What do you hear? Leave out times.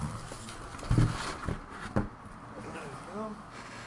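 Cardboard case of shrink-wrapped card boxes being handled and unpacked, with a few knocks as boxes are set down on the table.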